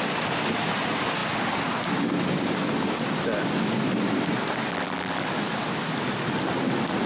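Heavy rain pouring steadily, an even hiss of the downpour on the wet street.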